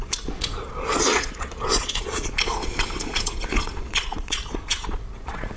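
Close-miked wet chewing and lip-smacking of blood sausage, with many sharp mouth clicks and a louder wet burst about a second in.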